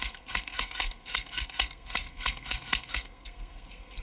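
An AK-style airsoft electric rifle (AEG) fires about a dozen single shots in quick succession, three to four a second at uneven spacing, and stops about three seconds in.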